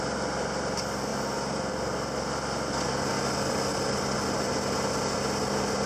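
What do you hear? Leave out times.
Compact tractor engine running steadily while the tractor is driven and its backhoe digs.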